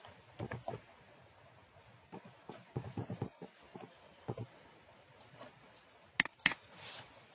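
Computer keyboard typing in short, irregular bursts of key clicks. Two sharp clicks come close together about six and a half seconds in and are the loudest sounds, followed by a brief soft hiss.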